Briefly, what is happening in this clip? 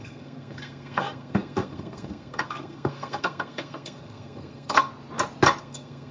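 Stainless steel stand-mixer bowl clanking and knocking as it is handled and set onto the mixer.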